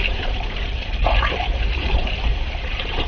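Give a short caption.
Water trickling steadily into a small garden pond, with a steady low rumble underneath.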